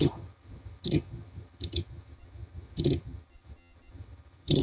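Computer keyboard and mouse clicks as numbers are typed into spreadsheet cells: a handful of sharp, separate clicks about a second apart, the last one doubled.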